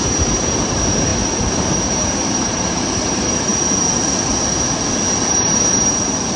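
Jet turbine running: a steady rushing roar with a constant high-pitched whine on top.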